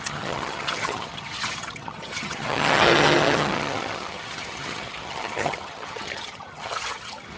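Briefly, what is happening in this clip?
Small waves breaking and washing up a pebbly shore.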